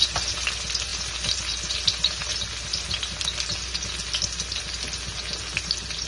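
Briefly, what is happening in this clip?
Sliced red onions frying in hot oil in a carbon steel wok.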